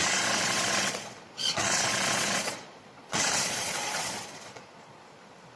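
Juki industrial sewing machine stitching in three short runs about a second and a half apart, each starting abruptly and running for about a second; the last one trails off.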